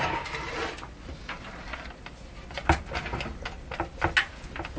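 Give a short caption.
Radio receiver chassis being worked loose in its cabinet.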